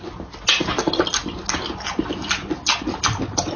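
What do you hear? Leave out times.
A person chewing a mouthful of melon.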